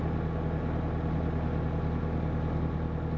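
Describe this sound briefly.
Diesel engine of a small asphalt cold milling machine running steadily, powering the hydraulics for its milling drum and conveyor belt.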